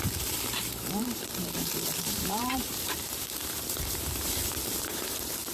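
Chicken sizzling over a flaming charcoal grill, a steady hiss with sharp pops and crackles as fat drips into the fire.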